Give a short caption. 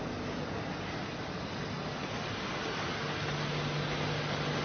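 ZFM-1080B automatic film laminating machine running at about 68 metres a minute, its rollers turning and printed sheets feeding through, a steady mechanical whir.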